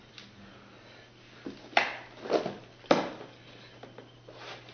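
Plastic clicks and knocks as hands press a new lower grille into a Chevy Traverse bumper cover, seating its clips. About four sharp clicks come close together in the middle, over a faint steady low hum.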